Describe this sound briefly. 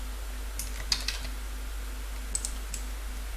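Computer keyboard keys and mouse buttons clicking at irregular intervals as shortcuts are pressed, over a steady low electrical hum.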